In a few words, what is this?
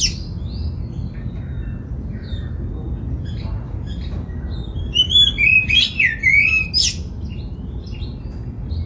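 magpie-robin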